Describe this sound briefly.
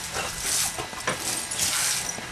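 Garden hose water spraying and splattering in irregular hissing bursts as two dogs snap and lunge at the jet, with a few short dog noises.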